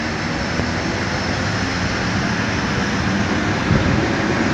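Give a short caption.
Suburban electric multiple unit (elektrichka) pulling out and passing close by as it accelerates.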